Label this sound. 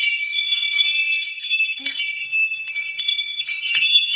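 wind chimes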